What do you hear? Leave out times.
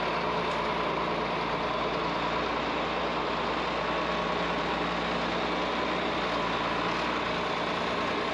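BIG BITE tub grinder grinding round hay bales, its mill running as a steady mechanical roar together with the John Deere tractor's diesel engine under load.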